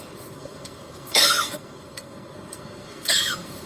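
A person coughing twice, two short sharp coughs about two seconds apart.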